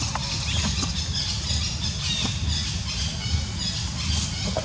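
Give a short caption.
Outdoor background noise: a steady low rumble under a high hiss, with scattered faint clicks and taps.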